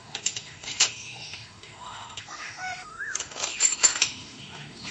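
Sharp metallic clinks and taps of tools and engine parts being handled, one about a second in and a quick cluster in the second half, with birds chirping in the background.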